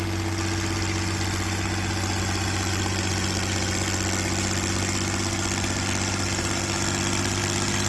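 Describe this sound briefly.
Red International Harvester tractor's engine working steadily under load as it drags a weight-transfer pulling sled.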